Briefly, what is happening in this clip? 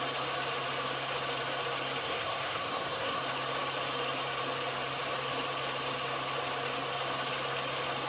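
Combine harvester's engine running steadily at constant speed: an unchanging drone with a constant hiss over it.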